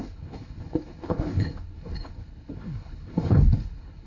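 Gear being handled in a kayak: a few light knocks and clunks, then one loud thump about three and a half seconds in.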